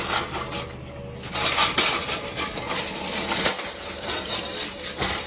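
Loaded pallet jack being rolled off a truck's ribbed metal liftgate and across concrete. Its wheels rattle and clank irregularly, with a few sharper metal knocks, one about one and a half seconds in and another near the end.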